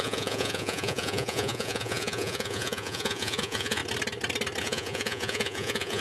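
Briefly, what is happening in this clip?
Ford 3.0-litre Essex V6 petrol engine running at a steady idle, heard close up with the bonnet open.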